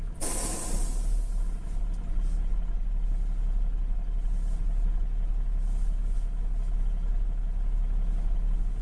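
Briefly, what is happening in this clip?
Mercedes-Benz Unimog's diesel engine running steadily, heard from inside the cab.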